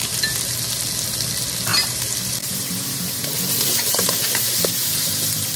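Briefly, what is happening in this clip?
Crinkle-cut potato and carrot pieces sizzling steadily in hot oil in a nonstick wok. They are stirred with a spatula that clicks and taps against the pan now and then.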